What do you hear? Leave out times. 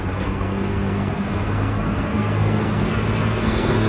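Road traffic with a motor vehicle engine running nearby: a steady low hum that grows slowly louder.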